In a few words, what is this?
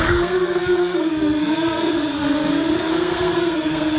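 quadcopter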